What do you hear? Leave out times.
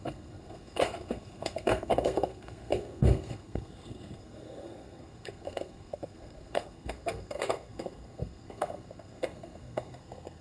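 Irregular clicking, tapping and light rattling of chainsaw parts and tools being handled on a workbench.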